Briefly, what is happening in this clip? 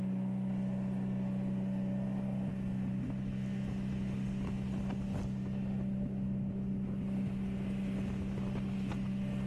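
Charter fishing boat's engine running steadily, a loud low drone that holds one pitch throughout.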